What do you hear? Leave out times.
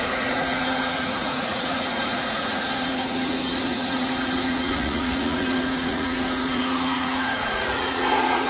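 Harbor Freight Portland 12-amp corded electric 3-in-1 blower vacuum mulcher running steadily in blower mode.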